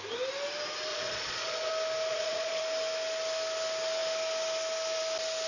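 Upright vacuum cleaner switched on: the motor spins up with a rising whine over about a second, then runs at a steady whine over a loud rush of air.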